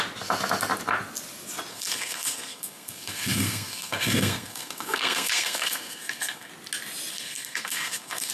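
Plastic scraper rubbed over transfer tape laid on adhesive foil vinyl lettering, making quick scratchy strokes and clicks, with a louder crackle a little past halfway as the tape sheet is handled and lifted.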